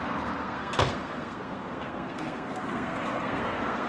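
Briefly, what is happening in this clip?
City street ambience: a steady wash of traffic noise from passing cars.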